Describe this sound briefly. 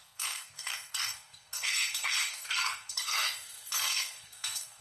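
Pounded chilli sambal paste being scraped out of a stone mortar into an aluminium wok.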